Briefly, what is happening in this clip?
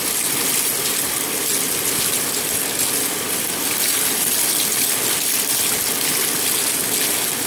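Water pouring steadily over the edge of a low concrete weir and rushing into the churning pool below.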